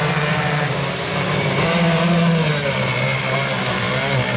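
Several 26–35cc petrol two-stroke RC racing boats (Zenoah-type engines) running flat out together, a steady high-revving buzz whose pitch rises and falls as the boats pass. A thin high whine cuts off just before the end.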